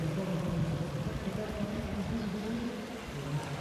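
Outdoor background: a steady wash of noise with faint, distant voices.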